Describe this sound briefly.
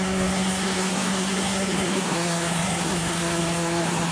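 A small aluminium motorboat's engine runs steadily at speed, its note shifting slightly in pitch a few times. Water rushes and splashes against the hull throughout.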